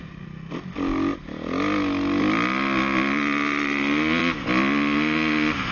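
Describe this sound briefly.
Motorcycle engine idling.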